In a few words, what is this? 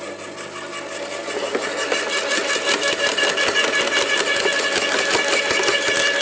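wood chipper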